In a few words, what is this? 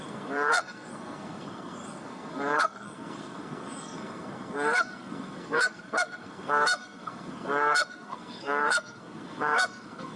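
goose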